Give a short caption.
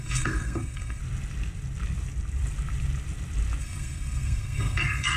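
Wooden spoon stirring boiling chicken and vegetable soup in a stainless steel pot, over a steady bubbling.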